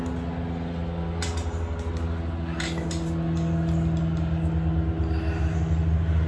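Steady low mechanical drone with a few even pitched tones, slowly shifting in pitch, and two sharp clicks about one and a half and two and a half seconds in.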